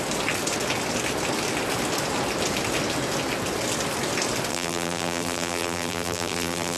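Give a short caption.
Steady rain: an even hiss with many close drop hits ticking through it.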